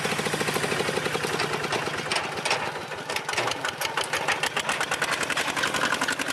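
Small Singto Thong STT155 farm tractor's single-cylinder diesel engine chugging steadily under load while pulling a four-disc plough, with a rapid, even beat throughout.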